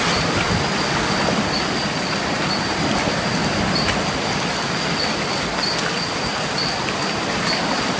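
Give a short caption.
Steady rain falling on the forest leaves, mixed with surf washing on the rocks. An insect keeps up a high-pitched, evenly pulsing call over it.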